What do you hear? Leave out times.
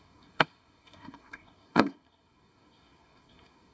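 A lidded plastic bucket handled on grass.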